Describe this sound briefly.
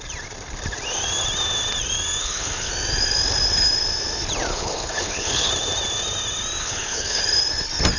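Ansmann SC4 radio-control short course truck heard on board as it drives over gravel. The motor whine rises again and again as it accelerates, over the rush of the tyres on the stones, with several sharp knocks along the way.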